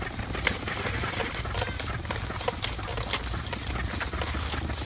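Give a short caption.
Suncast plastic hose reel turning as a 100-foot garden hose is pulled off it and dragged out across grass, an irregular rustling crackle.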